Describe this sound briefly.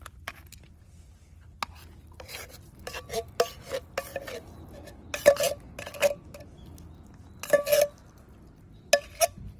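A food dish knocking and clinking as it is eaten from.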